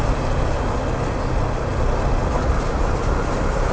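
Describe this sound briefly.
Motorcycle riding in road traffic, its engine and road noise running steadily.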